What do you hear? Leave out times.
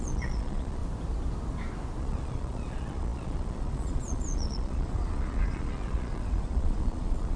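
Wild birds calling and chirping.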